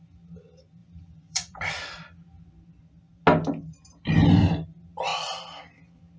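An empty glass beer glass set down on a countertop with a sharp knock about three and a half seconds in, among several loud breathy exhales.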